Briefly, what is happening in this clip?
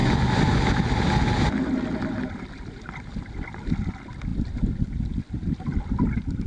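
Bass boat's outboard motor running steadily at speed, with wind and spray noise over it.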